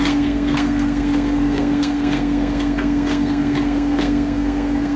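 Eating sounds of fried rice eaten by hand: scattered soft clicks and smacks of chewing and of fingers gathering rice. A steady low hum runs underneath.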